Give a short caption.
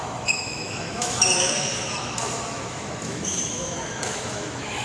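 Badminton play in a large, echoing hall.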